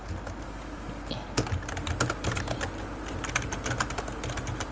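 Typing on a computer keyboard: a quick, uneven run of key clicks that starts about one and a half seconds in.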